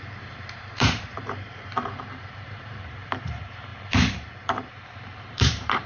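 3D-printed plastic crankshaft parts clacking against a textured metal print bed as they are snapped loose and handled: a few sharp, separate knocks, the loudest about a second in and about four seconds in, with two more closer together near the end.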